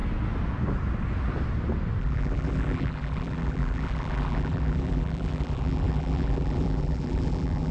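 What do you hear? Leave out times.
Car driving on a highway: steady road and wind noise.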